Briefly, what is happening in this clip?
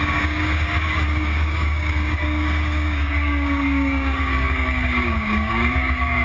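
Motorcycle engine heard from onboard at track speed, its pitch rising and falling as the rider accelerates and slows through corners. Heavy wind rumble on the microphone runs underneath.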